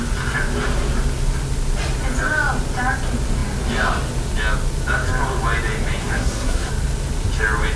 Munson Community Health Center, Traverse City, MI, USA - Waiting Room (Spine & Nerve Pain Treatment Center)
Quiet, carpeted room. Television on in the background. Stereo mic (Audio-Technica, AT-822), recorded via Sony MD (MZ-NF810).